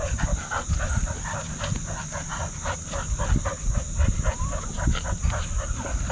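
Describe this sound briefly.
A dog panting rapidly and evenly, heard close up from a camera strapped to its own back, over a low rumble of the mount jostling with its stride.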